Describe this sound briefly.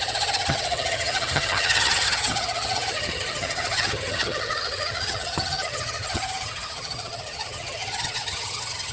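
Electric motor and gearbox of a Traxxas TRX-4 RC crawler whining, the pitch wavering with the throttle, over the clicking and scraping of its tyres on rock.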